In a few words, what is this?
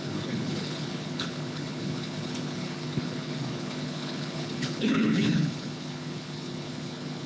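room tone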